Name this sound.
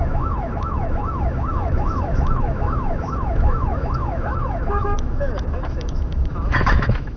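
siren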